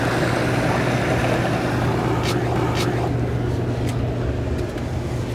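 Hot tub jets running: water churning under the steady low hum of the jet pump, with two short clicks near the middle.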